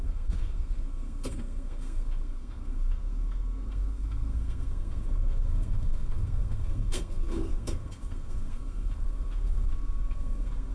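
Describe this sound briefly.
City bus heard from inside at the front while driving.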